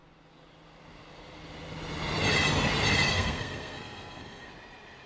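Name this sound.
train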